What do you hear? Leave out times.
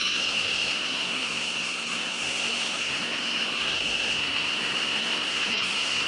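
Hellenic Air Force F-16 Block 52+ jet engine running at ground idle close by.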